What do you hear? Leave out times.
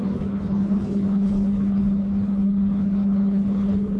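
Steady running noise inside a moving passenger train carriage: a constant low hum over an even rumble.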